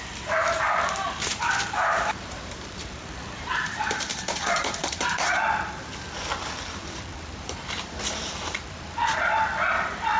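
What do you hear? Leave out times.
Animal calls in short repeated bursts, a few in quick succession.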